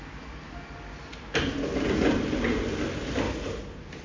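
Low background rumble, then a louder rushing noise that starts suddenly about one and a half seconds in and fades just before the end.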